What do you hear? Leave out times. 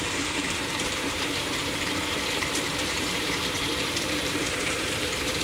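Belt-driven electric açaí pulping machine running steadily, churning açaí berries into pulp, a dense mechanical noise with a faint steady hum.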